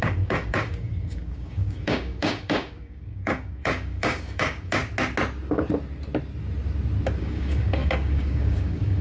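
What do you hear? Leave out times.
Steel hammer driving small nails into the vinyl-covered edge of a table frame.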